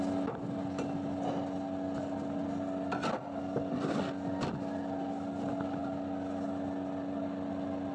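A steady machine hum with a constant low tone. A few knocks and slaps around three and a half to four and a half seconds in come from gloved hands working thin chicken breast slices on a wooden chopping block.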